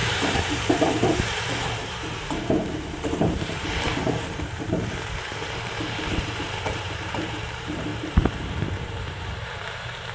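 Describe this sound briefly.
Bitter berries frying in a metal wok.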